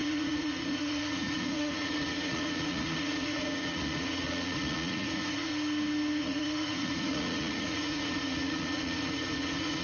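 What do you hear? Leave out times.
ShopBot CNC router spindle running steadily as its bit engraves lettering into a wooden board: a constant pitched whine over the cutting noise, with slight swells in level.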